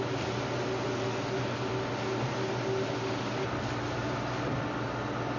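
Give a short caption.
Rug-washing machines running steadily: a rotary floor scrubber working shampoo into a wet rug and a pressure-washer wand spraying water, a constant hum over a hiss.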